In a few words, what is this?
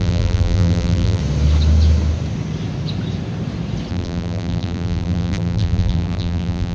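outdoor ambience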